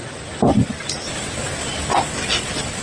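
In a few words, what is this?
poori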